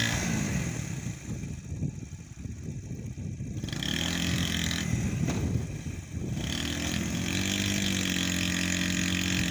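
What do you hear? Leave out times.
Small Chinese motorcycle engine revving up and held at high revs under heavy load, straining to pull a heavily loaded cart.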